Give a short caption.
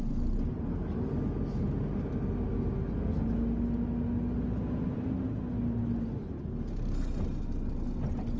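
Volvo B7TL bus heard from inside the saloon while under way: the engine runs with the steady whine of its cooling fan, the 'hoover' sound these buses are known for.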